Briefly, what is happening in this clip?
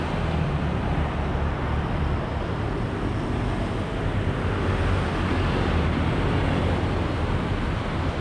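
Road traffic passing close by: cars and motor scooters driving past in a steady stream.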